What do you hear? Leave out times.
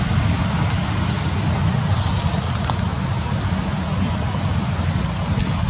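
Outdoor forest ambience.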